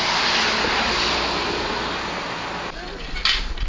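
A Volkswagen van driving past on a paved street: a steady hiss of tyres and engine that slowly fades. About three seconds in it gives way to wind buffeting the microphone.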